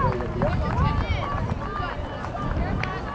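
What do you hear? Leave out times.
Several voices of spectators and players talking and calling out at once, over a low wind rumble on the microphone.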